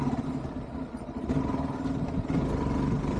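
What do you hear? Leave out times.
Hero Xpulse 200 motorcycle's single-cylinder engine running at a fairly steady pitch, loud and even.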